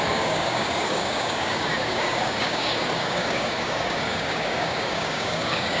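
Large-scale model freight train rolling steadily along its track, heard over the constant babble of a crowded hall.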